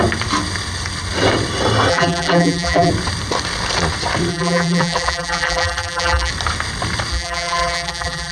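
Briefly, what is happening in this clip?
Stick (arc) welding on a steel plate.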